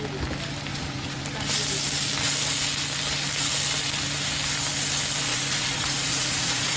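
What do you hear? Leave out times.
Shredded bamboo shoots sizzling as they fry in a hot nonstick pan, stirred with a wooden spoon, over a steady low hum.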